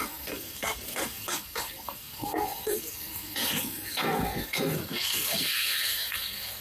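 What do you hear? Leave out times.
Marinated pork sizzling as it drops into a hot wok with fried garlic, while a metal spoon scrapes and clinks against a steel bowl, many quick irregular clinks, pushing the meat out.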